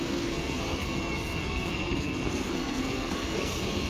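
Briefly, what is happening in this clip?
Vande Bharat Express electric trainset running past, coaches rolling by with a steady noise from wheels and underfloor equipment and a faint steady whine over it.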